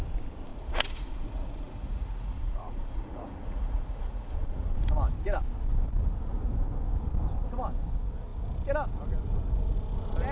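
Golf iron striking the ball once, a sharp crack about a second in, on a low punched stinger shot that was caught off the toe of the clubface. A steady low rumble of wind on the microphone runs underneath.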